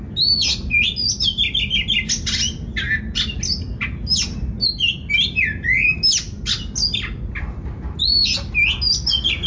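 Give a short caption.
Oriental magpie-robin singing vigorously: loud, rapid phrases of varied sliding whistles and harsher notes, broken now and then by short pauses.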